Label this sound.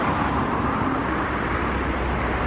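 traffic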